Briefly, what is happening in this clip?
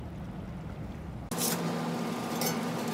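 Low rumble of wind and surf on a sandy beach.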